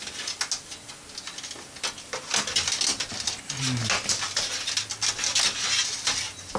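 Irregular clicks, knocks and scrapes as a case fan is worked loose and pulled out of a desktop computer case. A short falling vocal sound comes about four seconds in.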